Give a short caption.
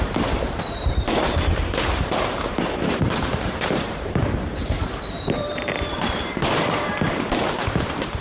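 Fireworks going off: a dense run of sharp bangs and crackles.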